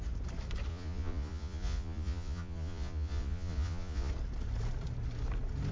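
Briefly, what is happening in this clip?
Off-road 4x4 engine running under load, a steady low rumble heard from inside the cab, with scattered knocks and rattles from the body and suspension as the vehicle lurches over a rutted, muddy forest track.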